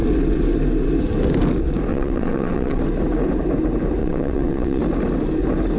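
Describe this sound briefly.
Steady wind rumble and road noise picked up by a camera on a road bike's handlebars while riding.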